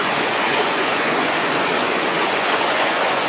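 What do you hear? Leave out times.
Steady rushing of a small river's flowing water, with no change in level.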